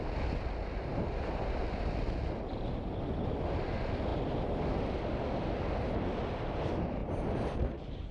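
Wind noise from the rush of air over the camera's microphone during a tandem paraglider flight: a loud, steady rushing with no break.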